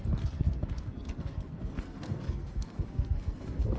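Hurried footsteps on pavement, mixed with the knocks and rustle of a handheld camera jostling as its holder moves quickly along the street: a quick, uneven run of low thumps.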